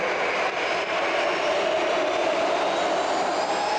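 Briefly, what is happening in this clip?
Boeing 737-800 jet engines (CFM56-7B turbofans) running, a steady loud rush with a whine that rises slightly in pitch.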